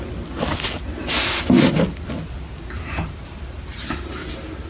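Handling sounds: one sharp knock a little under two seconds in, then faint small clicks and rustles.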